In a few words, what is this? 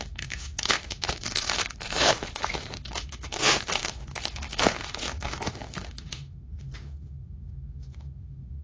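foil wrapper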